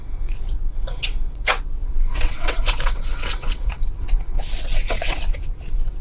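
Paper banknotes and clear plastic binder envelopes rustling and crinkling as bills are handled and pages of a ring-binder cash wallet are turned, with scattered small clicks and taps.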